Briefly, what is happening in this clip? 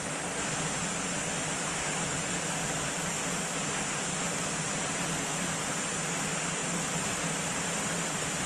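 Steady rushing noise with a low hum underneath, unchanging throughout.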